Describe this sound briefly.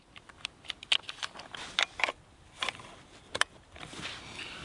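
Brass 6.5 Creedmoor cartridges being pressed one at a time into a rifle's detachable box magazine.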